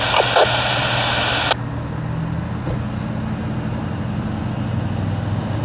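Police scanner static that ends after two short bursts and a sharp click, under two seconds in, as the transmission drops out. A steady low vehicle engine hum is left underneath.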